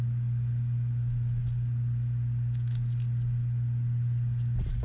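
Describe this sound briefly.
A loud, steady low hum runs throughout. Over it come scattered faint clicks and scrapes.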